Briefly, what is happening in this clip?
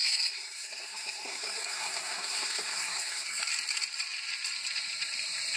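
A urinal, thought to date from 1993, flushing: water rushes and hisses through the bowl at a steady level.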